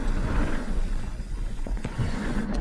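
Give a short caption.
Mountain bike riding down a dirt singletrack: tyres rolling over the trail and the bike clattering and rattling over bumps, over a steady low rumble.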